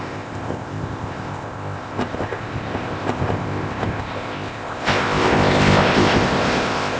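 Steady rushing of wind and sea water that jumps suddenly louder about five seconds in.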